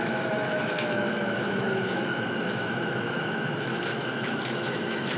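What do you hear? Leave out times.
Onboard running sound from a motor car of a JR East E233-7000 series electric commuter train.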